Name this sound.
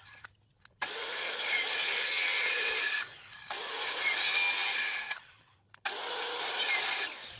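circular saw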